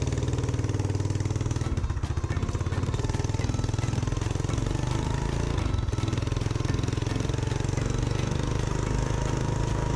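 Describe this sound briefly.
A small motor scooter's engine running as it pulls away and is ridden along a road, with a steady, rapid firing pulse.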